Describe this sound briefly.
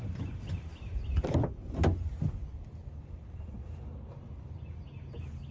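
Knocks and clunks of drum hardware and hard equipment cases being loaded into an SUV.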